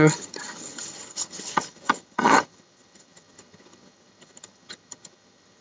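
Carving knife cutting basswood: four short scraping slices, the last and loudest about two and a half seconds in, then only faint ticks.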